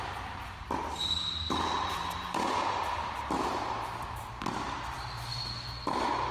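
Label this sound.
tennis ball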